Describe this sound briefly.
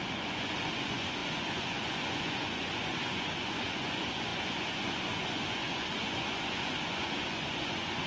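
Amiakhum Waterfall cascading over stepped rock ledges into a churning pool: a steady, even rush of falling water that does not change.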